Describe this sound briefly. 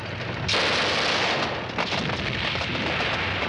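Battle gunfire: a belt-fed machine gun firing steadily with rifle shots mixed in, a few louder blasts, and a steady low rumble underneath.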